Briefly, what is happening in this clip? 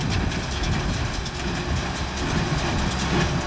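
John Deere 6300 tractor's diesel engine running steadily under load while it drives a John Deere 328 small square baler, whose plunger and pickup clatter continuously as hay is baled.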